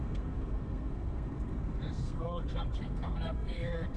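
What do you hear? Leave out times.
Car driving at road speed, heard from inside the cabin: a steady low rumble of tyres on the road and engine that does not change.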